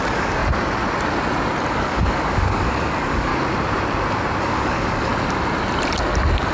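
Shallow river water running steadily over a riffle, an even rushing hiss, with a few low bumps on the microphone. Near the end come small splashes and clicks as a trout is let back into the water.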